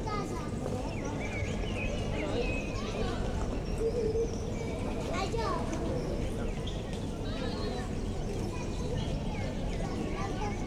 Soundscapes > Nature
Kids playing in the park, many birds
kids playing in a park, there are many birds around
birds, kids, park, playground